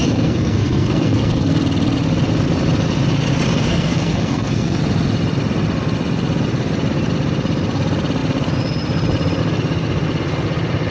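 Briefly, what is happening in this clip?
Motorcycle engine running while riding slowly through street traffic.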